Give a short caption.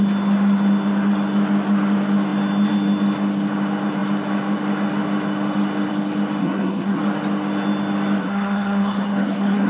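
Large-swing engine lathe running, its electric motor and gearing giving a loud, steady hum with an even mechanical whirr over it.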